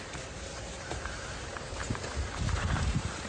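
Skis sliding and scraping on packed, groomed snow, with a few faint clicks. About two and a half seconds in, a louder low rumble of wind on the microphone.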